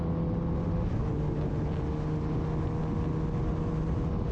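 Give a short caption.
Kawasaki Ninja ZX-10R's inline-four engine running under way at steady revs, with wind rushing over the microphone. The engine note slowly rises.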